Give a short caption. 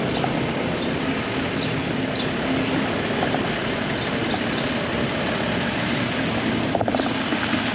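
Steady low engine drone under a wash of rain and outdoor noise.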